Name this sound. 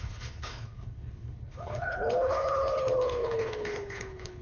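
people cheering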